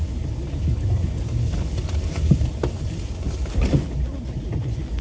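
Vehicle driving slowly over a rough, muddy forest track: a steady low rumble with scattered knocks and clicks.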